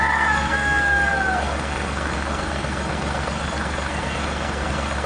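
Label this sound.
rooster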